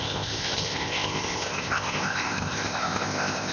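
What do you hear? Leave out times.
Bristell light aircraft's piston engine and propeller running steadily in flight, heard inside the closed cockpit as a loud, even hum with airflow noise.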